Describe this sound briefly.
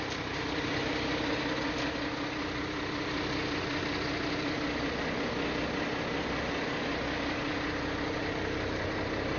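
MAN 19.403 tipper truck's diesel engine idling steadily.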